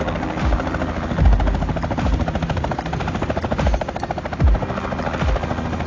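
Battery-electric Robinson R44 helicopter in a low hover just above the tarmac: a fast, steady chop from the main rotor blades over a steady hum. Heavy low rumbles come and go several times.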